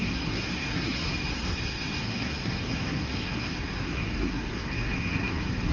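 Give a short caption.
PE foam profile extrusion line running: a steady machinery drone with a constant high-pitched whine.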